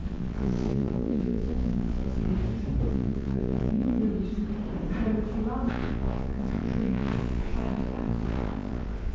Sanssouci, Potsdam, Germany - walk
slow walk through rooms with different kind of wooden floors and parquet, aroundgoers and their steps, whisperings, plastic raincoats and plastic bags for umbrellas